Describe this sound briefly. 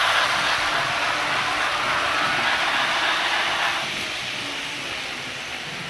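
Märklin HO model steam locomotive and its coaches running at full speed on the track: a steady whirring rattle of wheels and motor.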